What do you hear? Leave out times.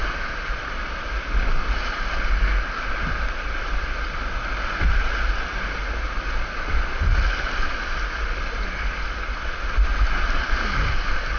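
Rushing whitewater of a river in flood churning around a kayak running rapids, a steady roar with surges and irregular low thumps of water and wind buffeting the microphone.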